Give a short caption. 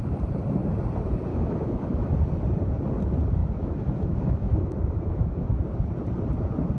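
Wind buffeting the microphone and road noise from a moving car: a loud, steady low rumble.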